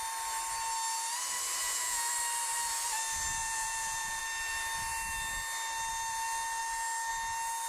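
Dyson vacuum cleaner running at full suction, a steady high motor whine over a rush of air as it sucks dust out of an opened Dyson V10 handle housing. The whine's pitch dips slightly about three seconds in.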